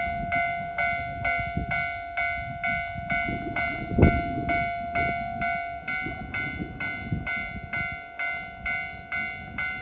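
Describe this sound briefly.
A level-crossing warning bell ringing in a fast, even rhythm, over a low rumble as a diesel snowplow train approaches.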